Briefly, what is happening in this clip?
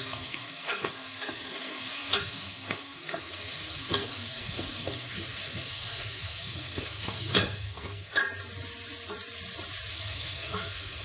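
Sliced onions and mushrooms sizzling in olive oil in a stainless steel pot, the sizzle slowly growing louder.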